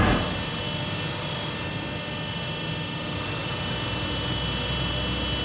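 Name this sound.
tyre changer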